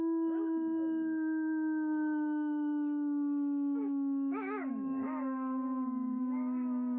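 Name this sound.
dog howl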